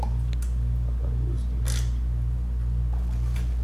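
A few faint clicks and taps from a paper drink cup and food being handled at a table, the clearest about two seconds in, over a steady low hum.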